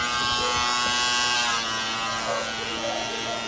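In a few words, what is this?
hair trimmer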